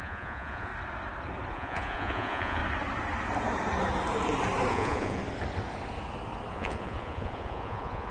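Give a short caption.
Road traffic: cars passing the microphone over a steady low traffic rumble.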